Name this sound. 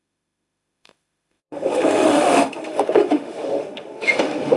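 handling noise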